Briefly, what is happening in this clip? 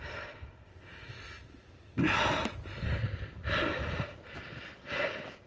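A person breathing in short, repeated puffs and sighs close to the microphone, with a chainsaw not running.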